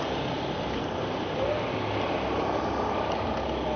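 Street traffic: a motor vehicle running nearby, a steady rushing noise with a low rumble.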